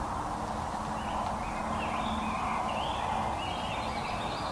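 Series of short, high, pitched bird calls from about one and a half seconds in until near the end, over a steady background hiss of woodland ambience.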